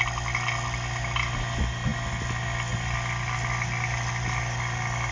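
Hilmor HVAC vacuum pump running steadily just after being switched on, pulling a vacuum on its old oil, with a constant hum.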